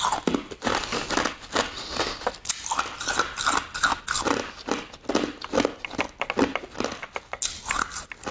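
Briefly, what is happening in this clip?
Crushed ice being chewed: loud, rapid, close crunching and crackling of ice between the teeth.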